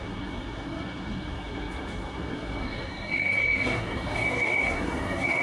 from Houjing Station to Zuoying Station, Sony ECM-MS907, Sony Hi-MD MZ-RH1